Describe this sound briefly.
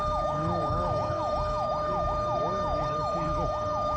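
Fire engine siren sounding continuously in a rapid rising-and-falling yelp over a steady high tone.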